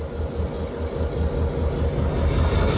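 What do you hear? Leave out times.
Heritage diesel locomotives pulling a train away, led by 42105's two-stroke V16 EMD engine.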